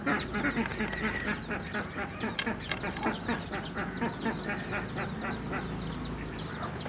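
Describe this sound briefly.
Domestic fowl calling: a fast, steady run of short cheeps.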